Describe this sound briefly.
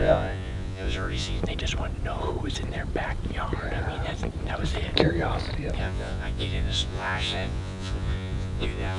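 A man whispering: quiet, breathy speech with no full voice.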